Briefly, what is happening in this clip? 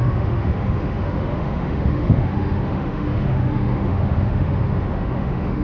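Large container ship passing close by: a steady low rumble of its engines and machinery, with a faint hum held over it.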